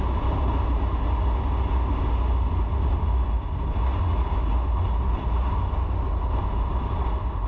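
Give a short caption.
Motorcycle riding at speed: loud, steady wind rumble on the microphone, with engine and road noise running under it.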